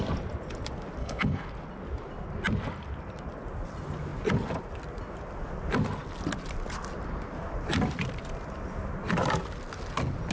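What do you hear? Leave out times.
Dry firewood branches being broken up.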